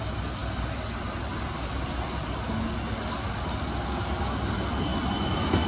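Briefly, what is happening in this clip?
CAF light-rail tram approaching and passing close by: a steady low rolling rumble that grows louder as it nears.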